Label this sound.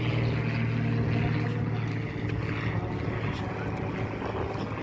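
engine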